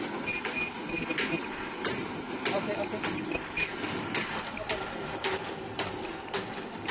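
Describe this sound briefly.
Flat face-mask making machine running at slow speed.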